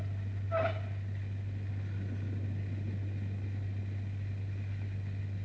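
Steady low machine hum from workshop equipment, with one brief small click or clatter about half a second in.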